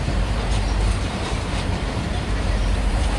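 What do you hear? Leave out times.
Grain hopper wagons of a freight train rolling past on steel wheels: a steady, deep rumble with a few faint clicks.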